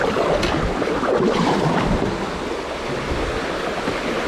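Moving river water rushing and splashing around a kayak, starting abruptly and loudest about a second and a half to one and a half seconds in.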